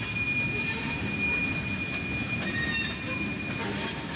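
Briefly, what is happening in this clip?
Railroad freight cars of a CSX tie train rolling past, with steel wheels squealing on and off in high steady tones and clacking over the rail.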